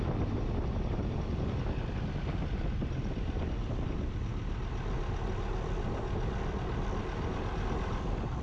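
Vehicle engine running steadily as it drives through soft, powdery sand.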